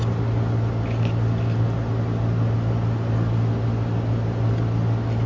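Steady low room hum, with a few faint clicks and rustles of trading cards being handled and slid into a plastic sleeve.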